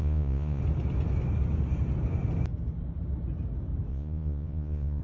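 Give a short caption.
Low rumble of a moving coach bus heard from inside the cabin: engine and road noise.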